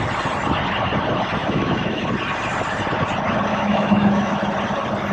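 Semi-truck tractor's diesel engine running steadily at low speed as the truck backs up slowly.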